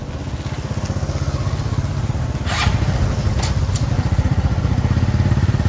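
An engine, likely a small one such as a motorcycle's, runs with an even, rapid pulse and grows steadily louder. A few sharp clicks come about two and three seconds in.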